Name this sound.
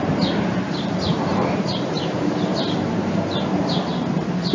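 bird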